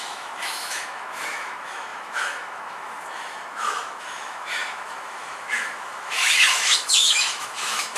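Intermittent short bird chirps over a quiet outdoor background, with a louder hissing rush about two-thirds of the way in.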